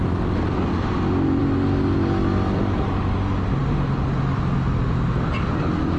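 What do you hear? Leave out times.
Small single-cylinder four-stroke engine of an AKT NKD 125 motorcycle running under way, its note rising and falling several times, over steady wind and road noise on the microphone.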